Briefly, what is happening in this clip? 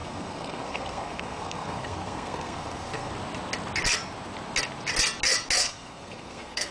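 Samoyed puppy eating raw food from a stainless steel bowl in a wire stand.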